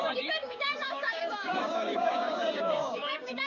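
A crowd of protesters shouting slogans together, many voices at once with long drawn-out shouted notes.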